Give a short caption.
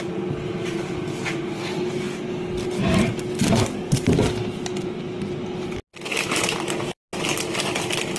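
Snack packets and wrappers being handled and packed into an insulated lunch bag: light crinkles, taps and clicks over a steady low hum.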